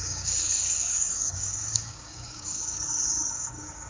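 Small hobby servo whirring in three hiss-like bursts of about a second each, with short breaks between them, over a faint steady hum.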